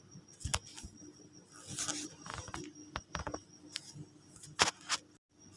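Handling noise from a phone camera being moved over bedding: soft rustling and several sharp clicks from about half a second in to about five seconds in. Behind it the room is near silent apart from a faint steady high pulsing tone and a low hum.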